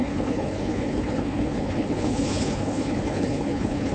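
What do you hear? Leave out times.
Steady low background hum and rumble of room noise.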